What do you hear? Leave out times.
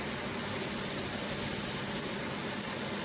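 Fiber laser marking machine engraving text into red plastic: a steady high hiss as the laser burns the surface, over a steady low machine hum.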